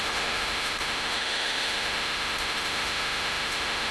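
Steady background hiss with a few faint clicks of keys being typed on a computer keyboard.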